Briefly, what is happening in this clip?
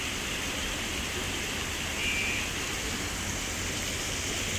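Small waterfall spilling over rocks into a pond, a steady rush of splashing water.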